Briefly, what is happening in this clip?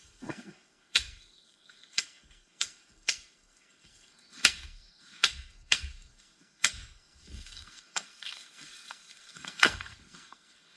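A blade chopping and trimming jungle cane (small bamboo): about a dozen sharp, irregular strikes with rustling of leaves and stems between.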